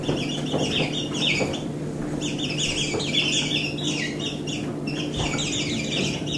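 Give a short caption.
African yellow white-eyes calling in rapid runs of short, high chirps as two birds squabble through the bars of their cages.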